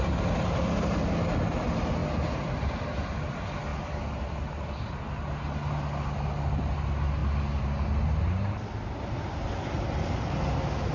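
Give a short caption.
Heavy semi-trailer trucks passing on a highway.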